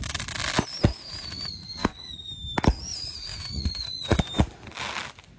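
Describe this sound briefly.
Consumer aerial fireworks firing: a run of sharp bangs and hissing launches.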